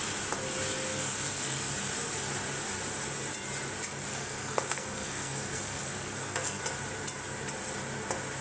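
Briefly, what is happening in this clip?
Spice paste sizzling in oil in a pan while it is stirred with a spatula, with a steady hiss and occasional scrapes and taps of the spatula against the pan. This is the masala being fried down with turmeric, chilli powder and garam masala just added.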